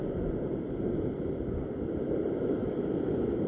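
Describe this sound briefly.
Ocean swell surging and washing over a rock shelf, with wind rumbling on the microphone. The noise rises and falls slowly.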